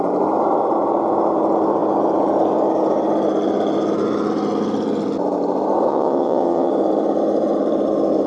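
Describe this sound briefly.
Electric motor and gear drivetrain of a radio-controlled scale crawler truck whining steadily as it drives.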